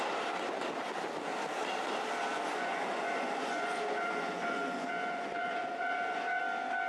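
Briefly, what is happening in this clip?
Japanese level-crossing warning bell ringing in an even, pulsing rhythm.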